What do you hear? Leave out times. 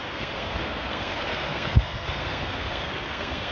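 Ocean surf washing steadily against a rocky shoreline, with wind on the microphone.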